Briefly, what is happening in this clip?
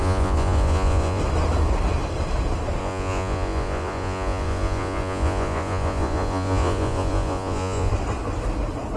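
Double-stack intermodal container cars of a freight train rolling past: a steady low rumble of steel wheels on rail.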